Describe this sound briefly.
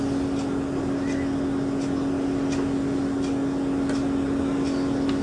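A steady low hum with a dozen or so faint, light ticks scattered through it, the ticks fitting a multimeter probe tip tapping on a circuit board's solder joints.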